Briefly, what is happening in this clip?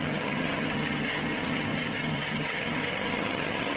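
Off-road jeep engine running hard under load in low gear as it crawls through mud, its pitch sagging and rising again several times.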